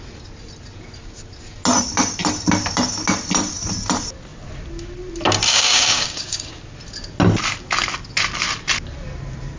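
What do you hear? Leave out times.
Steel spoon stirring and scraping seeds dry-roasting in a pan: several bursts of quick clinks and scrapes with quieter gaps between.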